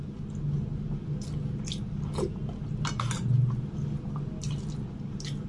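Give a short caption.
Wet, sticky clicks and squelches of fingers mixing rice with palak paneer gravy on a steel plate.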